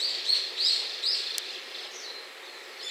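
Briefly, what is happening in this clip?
Small birds chirping, with short high notes in quick irregular clusters, over a steady background hum of outdoor noise.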